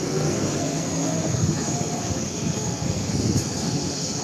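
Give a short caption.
UD Quester tractor unit hauling a loaded flatbed trailer slowly past, its diesel engine running with a steady rumble, over a constant high hiss.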